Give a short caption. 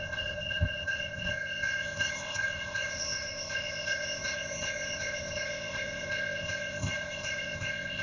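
Steam locomotive 3801, a 4-6-2 Pacific, approaching with its train.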